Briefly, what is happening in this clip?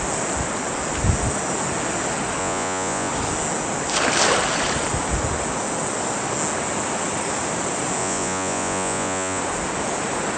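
Steady outdoor chorus of crickets and other insects, a continuous high-pitched trill.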